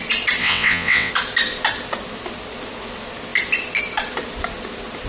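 Young macaque monkey squeaking in quick short chirps, about a dozen in the first two seconds and a few more midway, followed by several low thuds near the end.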